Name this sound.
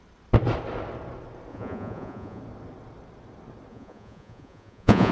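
fireworks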